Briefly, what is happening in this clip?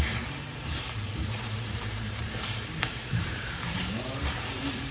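Food sizzling in a hot pan: a steady frying hiss with scattered small pops.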